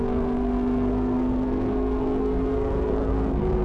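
Motorcycle with an SC Project aftermarket exhaust running at a steady engine speed under way, its note dropping slightly in pitch about three and a half seconds in.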